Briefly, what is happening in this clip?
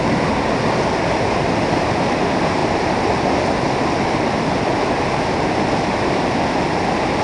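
Whitewater mountain river rushing over rocks in rapids: a loud, steady rush of water with no separate knocks or thuds.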